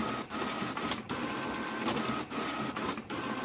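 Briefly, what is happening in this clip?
Printer running a continuous print job.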